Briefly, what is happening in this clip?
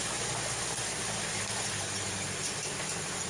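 Truck driving on a rough dirt road.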